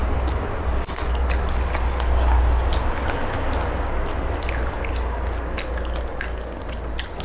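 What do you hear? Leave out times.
A person chewing close to the microphone, with crisp crunching bites of fried shrimp amid steady wet chewing.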